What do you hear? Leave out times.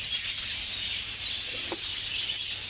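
Many budgerigars chattering at once in a breeding aviary, a dense, continuous high-pitched twitter.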